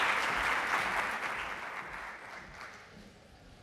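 Audience applauding, the clapping fading away over the second half.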